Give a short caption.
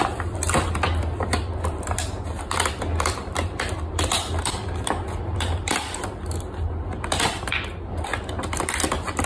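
Clear plastic shrink-wrap on a toy doctor-set case being cut with scissors and pulled open.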